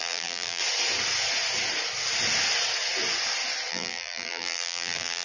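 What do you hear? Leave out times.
Potato, carrot and eggplant pieces frying in oil in a kadai over a high gas flame, giving a steady sizzle as they are stirred with a metal spatula.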